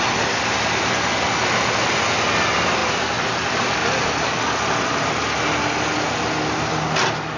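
Steady vehicle engine noise with voices in the background, broken by a sharp click about seven seconds in, after which the hiss eases slightly.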